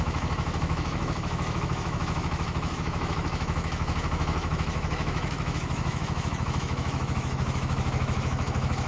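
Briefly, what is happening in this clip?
Engine of a three-wheeled vertical feed-mixer wagon running at a steady, even speed.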